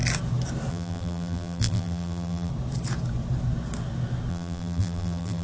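Release-paper backing being picked at and peeled off foam adhesive squares with the fingernails: scattered small crackles and ticks, over a faint steady low hum.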